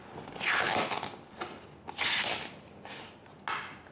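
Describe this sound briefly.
Pages of a paperback picture book being turned by hand: several papery rustles and swishes with sharp little snaps of the paper.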